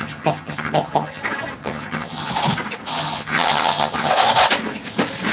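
Steel plastering trowel scraping and spreading wet cement render over a brick wall: an irregular rasping with a few sharp knocks in the first second or so, denser and louder in the second half.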